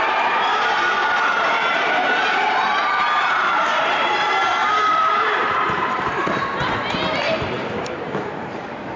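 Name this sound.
starting pistol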